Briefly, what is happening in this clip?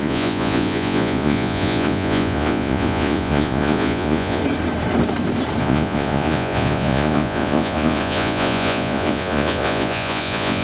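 Freight train wagons rolling past, with the steady clatter of wheels over the rails.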